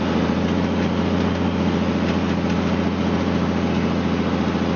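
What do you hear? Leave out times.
Timberjack 450C cable skidder's diesel engine running steadily, heard from inside the operator's cab.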